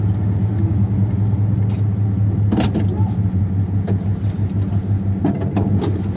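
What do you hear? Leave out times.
1957 Ford Thunderbird's V8 running as the car is driven, heard from inside the cabin with road noise.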